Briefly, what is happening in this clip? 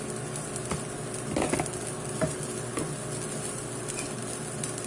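Food sizzling in a cooking pan, a steady frying hiss.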